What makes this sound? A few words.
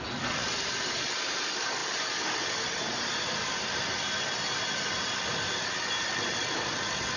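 compressed air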